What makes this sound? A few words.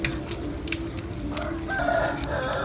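rooster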